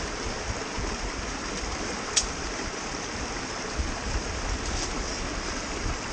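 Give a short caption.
A small rocky mountain stream rushing steadily over stones and little cascades. Two brief sharp clicks stand out against it.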